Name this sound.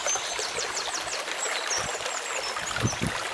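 outdoor ambience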